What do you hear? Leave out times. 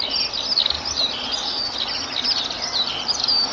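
Birds chirping in a dense, continuous chorus of quick high notes, over a faint background rumble.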